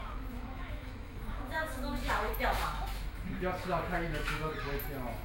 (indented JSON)
{
  "title": "Zhongyang N. Rd., Beitou Dist. - Dental Clinic",
  "date": "2013-10-11 20:16:00",
  "description": "Dental Clinic, TV sound, Physicians and the public dialogue, Binaural recordings, Sony Pcm d50+ Soundman OKM II",
  "latitude": "25.14",
  "longitude": "121.50",
  "altitude": "17",
  "timezone": "Asia/Taipei"
}